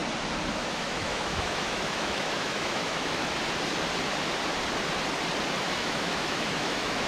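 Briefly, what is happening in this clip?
Steady rush of falling water from a waterfall.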